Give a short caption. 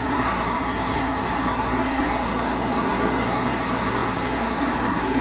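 Antique British Seagull two-stroke outboard motor running steadily.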